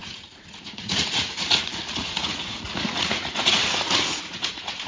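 Gift-wrapping paper being torn and crinkled by hand as a present is unwrapped: a busy run of paper rustling and tearing that picks up about a second in.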